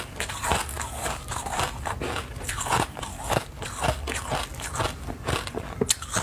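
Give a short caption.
A person biting and chewing a crumbly food close to the microphone: a dense, irregular run of crunches and crackles.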